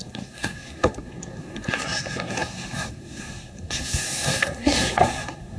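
Pages of a hardcover picture book turned by hand: soft paper rustling and sliding, with a sharp tap about five seconds in as a page lands.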